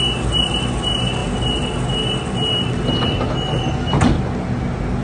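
Double-deck electric passenger train's door-closing warning: a quick run of high beeps, about two a second for some four seconds, then a sharp thud as the sliding doors shut. A steady low hum from the stationary train runs underneath.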